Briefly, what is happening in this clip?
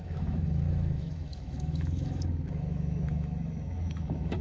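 Car engine running slowly with a steady low hum as a tyre rolls over a water balloon filled with water beads.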